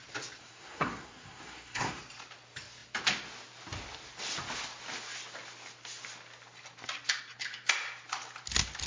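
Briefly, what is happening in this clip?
Irregular knocks, scuffs and clothing rustle from people moving and handling a body on a floor in a small room, over a faint steady hum.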